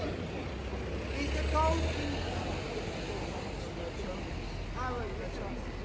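Street traffic: a steady low engine rumble that swells for a moment about two seconds in, with bystanders' voices in the background.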